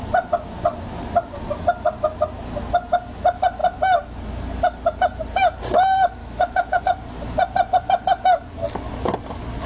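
Squeezed rubber chicken toy squeaking in quick runs of short squeaks, with a couple of longer squawks about three and a half and five and a half seconds in.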